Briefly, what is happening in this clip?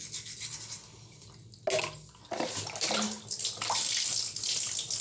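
Toothbrush scrubbing a dog's teeth, faint and scratchy.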